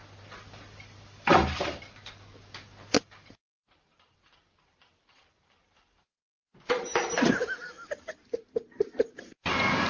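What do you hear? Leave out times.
A cat meowing inside a moving car, over the steady road noise of the cabin.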